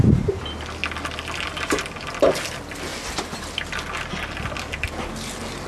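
Juice dripping and trickling into a bowl as grated onion is squeezed by hand, with a few light clicks and one sharp knock near the middle.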